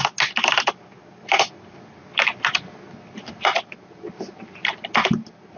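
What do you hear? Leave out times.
Typing on a computer keyboard.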